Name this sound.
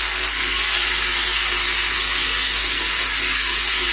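frying meat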